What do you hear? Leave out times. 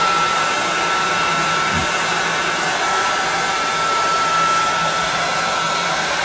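Handheld heat gun running steadily, blowing hot air across wet acrylic paint on a canvas: a constant rush of air with a steady high whine from its fan motor.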